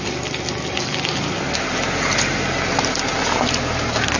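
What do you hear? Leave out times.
Car engine running at low speed as the tyre rolls slowly over a citrus fruit, with scattered small cracks and pops.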